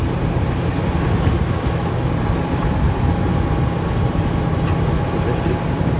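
Steady drone of heavy diesel machinery: a large mobile wood chipper running while a Cat 313F tracked excavator feeds it, with a thin steady whine over the low engine note.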